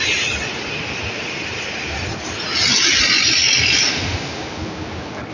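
City street background noise, with a rushing hiss that swells about two seconds in and fades about a second and a half later.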